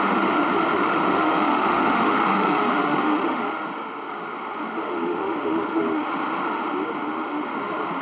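Shortwave static and hiss from the C.Crane CCRadio SW's speaker, tuned to 5025 kHz with no clear station, only a faint wavering sound beneath the noise. The hiss drops somewhat about three and a half seconds in as the AM RF gain knob is turned down.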